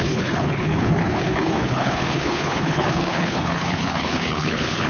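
Dirt bike engines running as the motorcycles race around a dirt track, a continuous loud engine drone.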